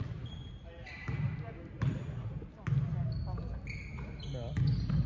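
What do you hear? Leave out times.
Basketball bouncing on a hardwood court during play, short sharp thuds scattered through, with people's voices calling out at intervals, echoing in a large sports hall.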